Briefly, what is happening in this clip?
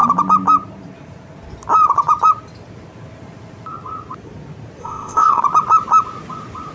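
Zebra dove (perkutut) cooing.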